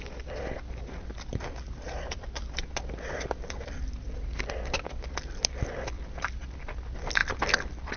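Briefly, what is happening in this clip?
Close-miked chewing and mouth sounds of a person eating spicy instant noodles and fried chicken.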